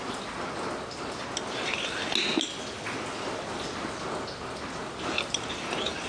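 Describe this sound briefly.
Hand oil pump being worked to push gear oil through a hose into a manual gearbox.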